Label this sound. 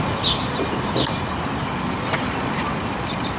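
ambient noise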